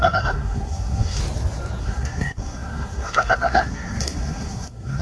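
Frogs giving early-spring breeding calls: three short bursts of rapid clucking croaks, one near the start, one about three and a half seconds in and one at the end, over a low steady background noise.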